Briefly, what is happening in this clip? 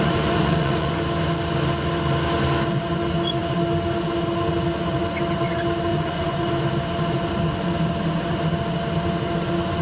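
Harrison lathe running steadily under power, a steady hum with several held tones, while a fluted machine reamer is fed from the tailstock into the bore of a spinning steel bush.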